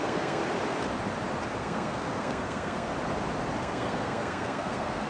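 Shallow mountain creek rushing over stones: a steady, even wash of water.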